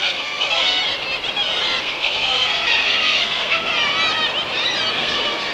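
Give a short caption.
Black-legged kittiwakes calling, many birds at once in a dense, overlapping chorus of short calls that rise and fall in pitch, typical of a breeding cliff colony.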